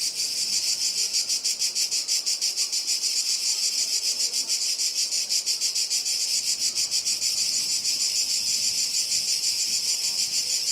Rab, Croatia - Rab Park
Sony PCM-D50 wide